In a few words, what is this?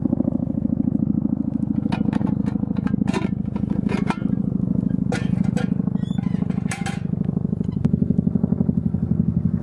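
engine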